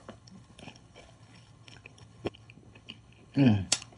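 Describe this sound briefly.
A man chewing a mouthful of barbecue-sauced pork rib, with small wet clicks and lip smacks.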